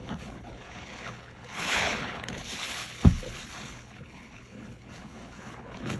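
Rubber-gloved hands squeezing a sponge loaded with Ajax detergent: two hissing, squishing squeezes, the second and longer about one and a half seconds in, with small crackles between. A single dull thump about three seconds in is the loudest sound.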